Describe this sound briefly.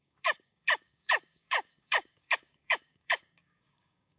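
Turkey yelps on a wingbone call.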